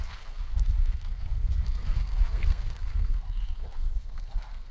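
Wind rumbling and buffeting on the microphone, with small waves lapping and splashing against the rocks at the water's edge.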